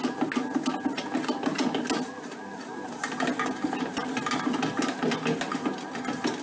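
Panasonic SD-2500 bread maker kneading dough: its motor drives the blade with a steady hum, and the dough ball knocks irregularly against the sides of the pan. The kneading goes quieter for about a second, roughly two seconds in, then picks up again.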